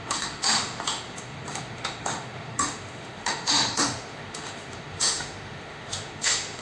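A metal spoon clinking and scraping against a bowl while stirring chicken pieces in a thick yogurt-and-spice marinade: irregular sharp taps, a few a second.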